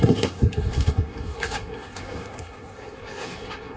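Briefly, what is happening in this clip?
Rustling.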